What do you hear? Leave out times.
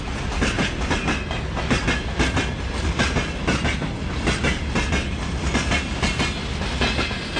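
Freight train of gondola wagons rolling past, the wheels clattering rhythmically over the rail joints.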